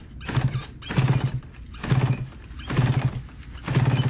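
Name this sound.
dirt bike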